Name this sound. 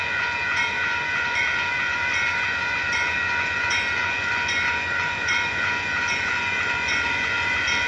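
crossing bell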